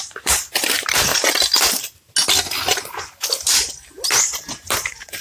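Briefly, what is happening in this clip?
Hoes chopping and scraping into dry, stony earth while digging a foundation trench: an irregular run of crunching strikes.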